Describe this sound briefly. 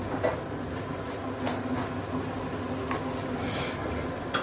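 Fried rice sizzling in a stainless steel pan while a wooden spatula stirs and tosses it, with scattered scrapes and knocks of the spatula against the pan.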